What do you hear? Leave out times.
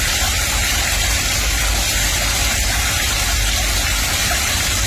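A steady, even hiss with no distinct events for most of the stretch.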